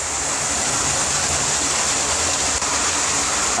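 A steady hiss of rushing noise, like a whoosh, that swells slowly and cuts off abruptly near the end.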